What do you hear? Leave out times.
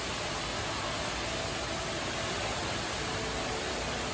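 The Rain Vortex indoor waterfall pouring steadily into its basin: a dense, even rush of falling water.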